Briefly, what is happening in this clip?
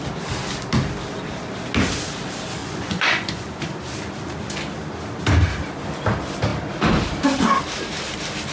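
Irregular soft thumps and knocks of balls of bread dough being handled and set down on a floured, cloth-covered bakery table, over a steady low hum.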